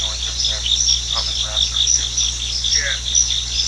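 Steady chorus of night insects, crickets by the sound of it, chirping high and continuously, with a few faint, short voice-like sounds scattered through it.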